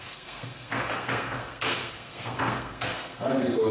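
Chalk writing on a blackboard: a run of short sharp scratching strokes and taps, several per second with brief gaps. Near the end a short voiced sound joins in.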